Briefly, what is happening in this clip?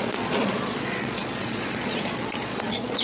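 Small water splashes and clicks as hands work in a plastic bait bucket held at the water's surface, over a steady high drone of insects.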